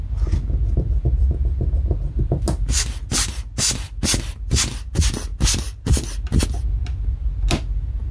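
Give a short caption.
Small hand tools working inside an opened iPhone XS Max: scattered light clicks and taps of a precision screwdriver and a spudger on tiny screws, metal brackets and flex connectors.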